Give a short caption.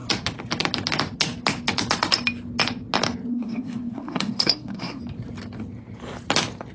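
Sharp metallic clanks and knocks as freshly cast aluminum ingots are knocked out of their molds with tongs and dropped onto concrete, coming in irregular clusters of strikes.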